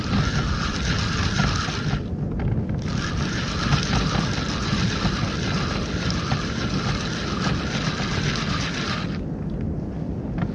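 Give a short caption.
Spinning fishing reel being cranked, first in a few short spurts.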